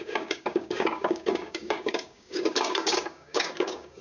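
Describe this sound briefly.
Irregular scraping strokes of a hand tool on a clamped wooden sword-handle block, coming in short runs.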